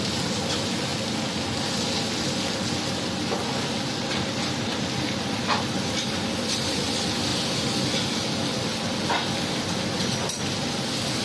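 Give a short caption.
Chicken cutlets, squid and steak sizzling on a steel flat-top griddle over a steady background hum.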